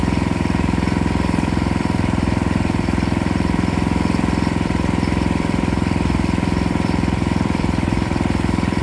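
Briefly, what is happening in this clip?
Small gasoline engine on a portable band sawmill running steadily at an even speed.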